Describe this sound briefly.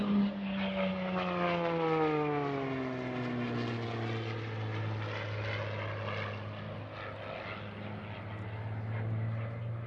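MXS aerobatic monoplane's piston engine and propeller running at high power as it flies past.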